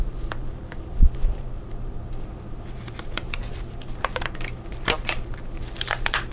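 Rubber bands being stretched and snapped around fabric glued and rolled tightly over a flashlight: a run of short snaps and clicks, thickest near the end. A single low thump about half a second in is the loudest sound.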